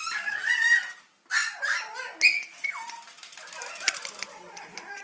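Tiny dog giving high-pitched whimpers and yips in three short bouts, one ending in a falling whine, followed by fainter sound with a few light clicks.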